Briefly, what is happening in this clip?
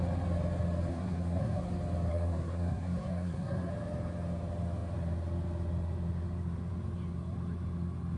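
Kubota DC-93 rice combine harvester running steadily while cutting rice, a constant low engine and machinery drone.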